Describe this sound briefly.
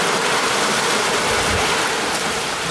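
Ocean surf washing ashore.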